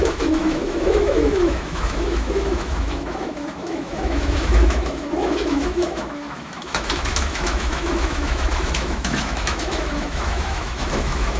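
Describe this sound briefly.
Domestic pigeons cooing over one another almost without a break in a small, enclosed loft, with scattered sharp clicks and taps.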